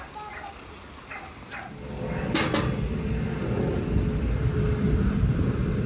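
A steady low rumble starts about two seconds in, with a single sharp click soon after it starts; before that, only faint short sounds repeat every third of a second or so.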